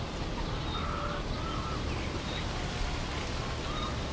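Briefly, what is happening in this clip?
Outdoor background ambience: a steady hiss of noise with faint, scattered short bird chirps.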